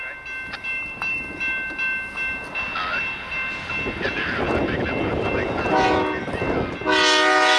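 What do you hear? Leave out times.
Multi-chime horn of a BNSF GE diesel locomotive on an approaching freight train sounding the grade-crossing signal: long, long, short, long.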